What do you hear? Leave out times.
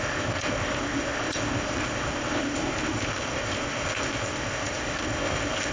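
Steady insect buzzing, a low hum held on one pitch throughout, with scattered sharp clicks and ticks over it.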